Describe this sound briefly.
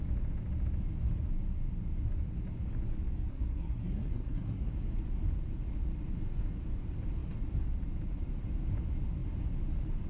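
Steady low rumble inside the cabin of a Boeing 777-200LR rolling along the ground after landing: engine noise and rumble from the wheels on the pavement, easing off slightly over the stretch.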